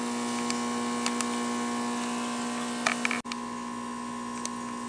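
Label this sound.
aquarium pump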